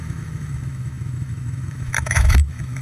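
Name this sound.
snowmobile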